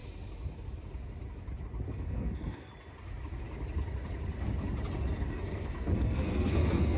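Tank wagons of a freight train rolling slowly past, wheels rumbling on the rails. Near the end a diesel locomotive's low engine throb grows louder as it draws close.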